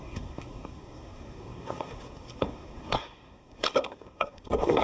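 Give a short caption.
Wooden boards being handled and split into kindling with a hatchet. First comes an irregular clatter and knocking of wood with one loud thump.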